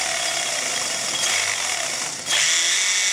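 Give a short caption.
Brushless RC motor driving a wheel through 3D-printed PETG gears and coupler under full torque from a standstill.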